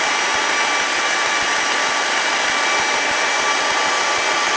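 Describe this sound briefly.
Conair 1875 handheld hair dryer running steadily on heat, a constant rush of air with a faint steady whine.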